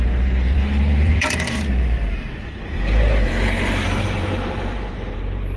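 A single sharp plastic click about a second in, as a small blade fuse is slid out of its plastic fuse puller, over a low steady rumble and some soft handling rustle.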